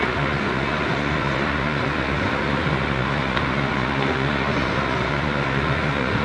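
Steady rumbling background noise of a large indoor hall, even throughout, with a faint tick or two.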